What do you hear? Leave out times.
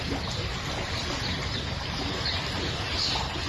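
Forest stream flowing steadily, with birds chirping over it.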